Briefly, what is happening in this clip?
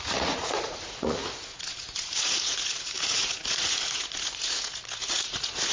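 Packaging being unwrapped and handled: irregular crinkling and rustling.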